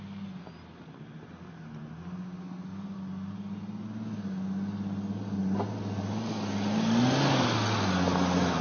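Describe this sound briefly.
Mercedes-Benz GLK SUV's engine pulling at low revs, its pitch rising and falling as it crawls over rough ground, growing louder as it comes closer.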